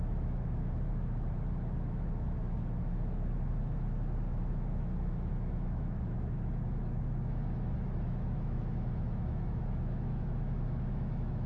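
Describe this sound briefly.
Faluwa boat's engine running steadily under way, a constant low drone with an even hiss above it.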